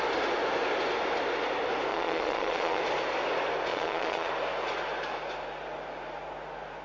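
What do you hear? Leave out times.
Rhaetian Railway electric locomotive and passenger coaches passing on metre-gauge track.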